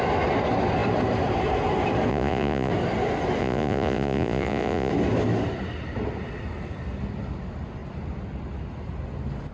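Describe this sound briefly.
Electric passenger train running past on the Umeda freight line.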